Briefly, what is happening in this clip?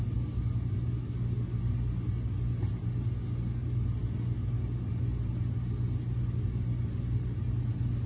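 Steady low hum with no sharp impacts.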